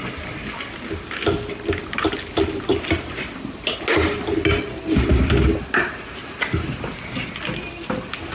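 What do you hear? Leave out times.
Scattered light clicks and taps of a knife and fork on a plate as food is cut.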